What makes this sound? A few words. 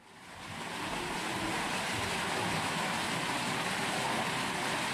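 waterfall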